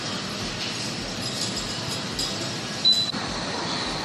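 Steady gym background noise, with a single sharp metallic clink from the cable machine's hardware about three seconds in.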